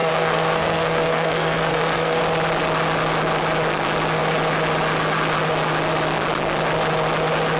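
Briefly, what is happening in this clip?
Motorcycle engine running steadily at road speed under a rush of wind and road noise.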